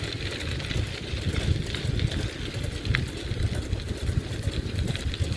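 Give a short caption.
Riding a bicycle on a gravel trail: wind buffeting the microphone over the crunch of tyres on gravel, with small clicks and rattles.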